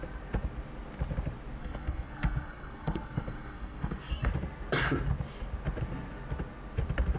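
Computer keyboard typing: an uneven run of key clicks, with one louder click a little past halfway.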